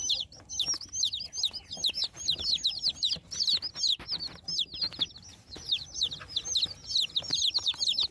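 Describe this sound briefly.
Baby chicks peeping nonstop.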